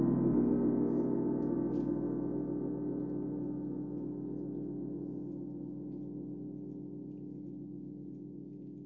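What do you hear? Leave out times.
32-inch UFIP brass symphonic tam-tam ringing with a dense, sustained mix of low tones.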